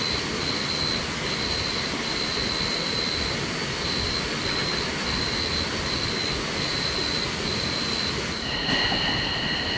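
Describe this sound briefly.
Dusk chorus of forest insects: several steady, shrill high-pitched calls over a constant rush of waterfall noise.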